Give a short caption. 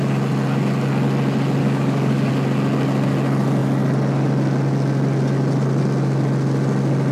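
Helicopter engine and rotors running, heard from inside the cabin: a loud, steady drone with an unchanging low hum.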